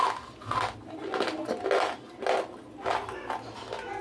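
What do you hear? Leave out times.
Close-miked biting and chewing of dry grey eating clay: a run of sharp, irregular crunches as the brittle chunks crack and break up in the mouth.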